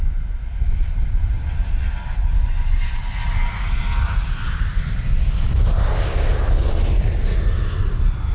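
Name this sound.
jet airliner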